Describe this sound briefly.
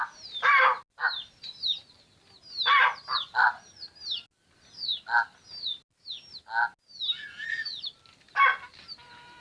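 Birds calling outdoors.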